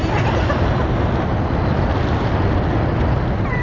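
Wind buffeting the ride-mounted microphone as the Slingshot capsule swings high in the air, a steady rushing rumble, with a short high laugh from a rider near the end.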